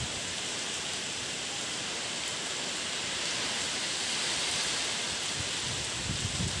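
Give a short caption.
Steady heavy rain falling, with a few gusts of wind buffeting the microphone as low rumbles.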